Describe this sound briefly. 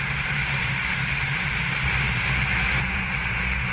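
Maule M4 floatplane's engine and propeller running in flight, heard from under the wing tip with a steady rush of wind.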